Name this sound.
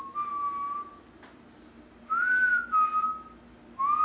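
whistling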